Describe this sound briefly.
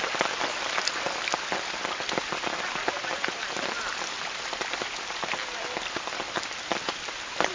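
Steady rain falling.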